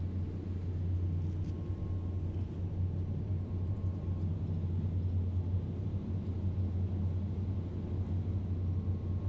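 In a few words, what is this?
drone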